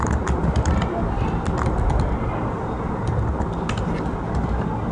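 Keystrokes on a computer keyboard: a quick run of taps at the start, a few more about two seconds in, and a single tap near four seconds.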